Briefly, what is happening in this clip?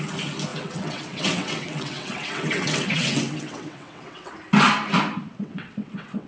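Kitchen tap running into a stainless steel sink while a pot is rinsed and scrubbed by hand.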